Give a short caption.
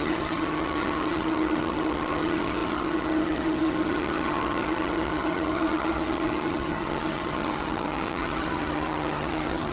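Rolls-Royce Trent 1000 turbofan engines of a Boeing 787-8 running at taxi idle as the airliner rolls along the taxiway. The engines give a steady whine with one constant tone and fainter higher tones over a rushing noise.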